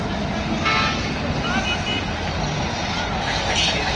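Outdoor market background: a steady low rumble with faint, indistinct voices, and a short horn-like toot about a second in.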